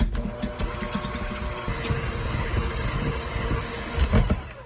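Electric hand mixer running, its beaters whipping chilled cream in a stainless-steel bowl; the motor starts abruptly just after the start, with a steady whine and the whir of the beaters in the cream, swells briefly and then winds down near the end.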